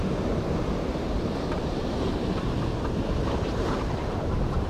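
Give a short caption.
Ocean surf washing on a beach, with wind buffeting the microphone: a steady rushing noise.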